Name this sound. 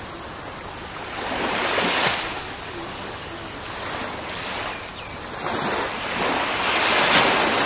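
sea waves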